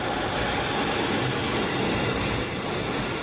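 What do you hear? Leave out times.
E257 series electric train pulling out of the platform and gathering speed. Its motors give a whine that climbs in pitch, under growing wheel-on-rail running noise. The noise is loudest as the cars pass.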